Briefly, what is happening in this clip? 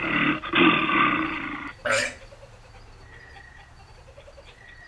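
A loud animal roar in two bursts.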